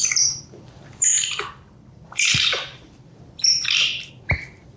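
White-faced capuchin monkey calling: five high-pitched squeaky calls a little over a second apart.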